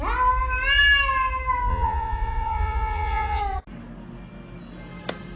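A tabby cat gives one long meow of about three and a half seconds, rising at the start and then slowly sinking in pitch, cut off abruptly. A single sharp click follows a moment later.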